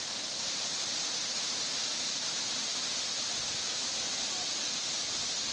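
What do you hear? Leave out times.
Dzhur-Dzhur waterfall, a five-metre-wide stream of water falling about 15 m from a limestone ledge into a deep pool, giving a steady, even rush of falling water.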